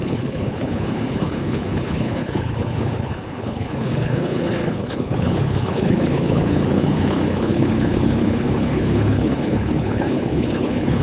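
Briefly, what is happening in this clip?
Motorcycle engine running steadily as the bike rides along a street, with road and wind noise over it.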